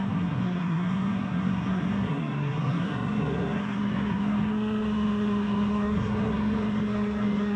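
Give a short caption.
Detroit Diesel 3-53 three-cylinder two-stroke diesel engine running.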